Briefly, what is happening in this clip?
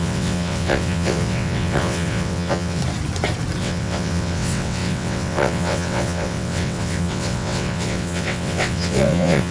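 A nylon slotted spatula scraping and tapping against a non-stick wok as egg is stirred and scrambled.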